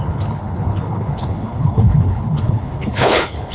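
Wind buffeting the microphone by a flowing river, a low uneven rumble with a few faint ticks, and one short sharp hiss about two and a half seconds in.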